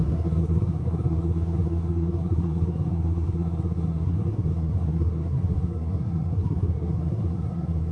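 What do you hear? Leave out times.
Freshly swapped engine in a Chevrolet C10 pickup idling while it is tuned from a laptop.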